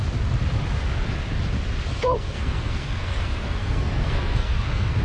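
Wind buffeting the microphone with a heavy low rumble, over a steady wash of surf. A short pitched call cuts through once, a little before halfway.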